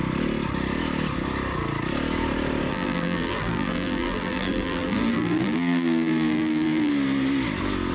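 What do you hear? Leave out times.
Honda CRF250R's single-cylinder four-stroke dirt bike engine under way, heard from the rider, with the revs rising and falling as the throttle is worked.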